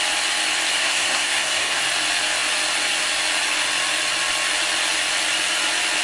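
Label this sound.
jigsaw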